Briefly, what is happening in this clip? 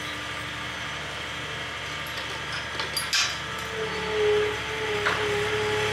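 Skid steer engine running and growing louder as it comes closer, with a couple of sharp metal clanks as a steel barn gate is swung open.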